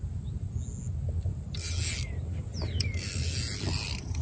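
Fly reel's click-pawl drag rasping faintly as line is pulled off it, in two pulls: a short one about two seconds in and a longer one about three seconds in.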